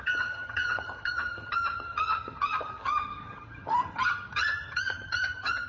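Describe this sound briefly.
Red-legged seriemas calling.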